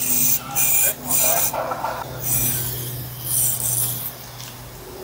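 Knife blade slicing through raw bull testicles on a wooden cutting board: a series of faint, short, wet cutting and rubbing strokes over a faint low hum.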